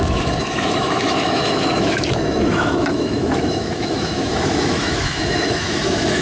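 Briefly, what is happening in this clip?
Maple sap boiling hard in a large aluminium stockpot over a propane burner: a steady, dense rush of burner and rolling boil.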